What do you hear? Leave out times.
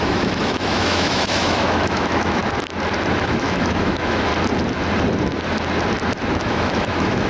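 Car driving along a road: a steady hiss of tyre and road noise over a low hum, dipping briefly a few times.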